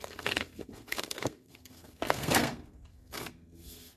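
A sheet of cardboard carrying a riding mower's cutting deck crinkling and scraping over concrete as it is pushed along in about four short shoves, the loudest about two and a half seconds in.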